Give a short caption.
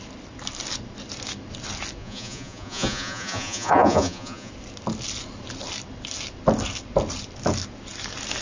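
Silicone spatula working crumbly cookie dough in a bowl: irregular soft scraping and mashing strokes, with a few knocks against the bowl.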